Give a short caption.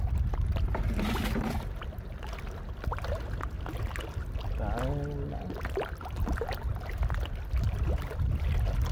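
Wind rumbling on the microphone over shallow seawater sloshing, with scattered clicks and scrapes of a hand tool knocking and prying at oyster shells.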